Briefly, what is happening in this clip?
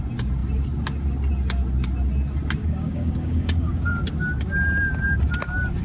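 Car cabin noise while driving: a steady low rumble of road and engine noise heard from inside the car.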